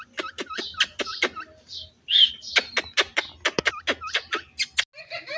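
Rose-ringed parakeet making a rapid string of clicks and short chirps, with one louder harsh squawk about two and a half seconds in and a warbling chatter near the end.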